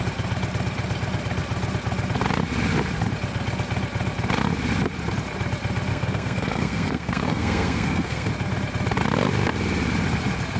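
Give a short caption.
Harley-Davidson bagger's V-twin running through Bassani DNT slip-on mufflers.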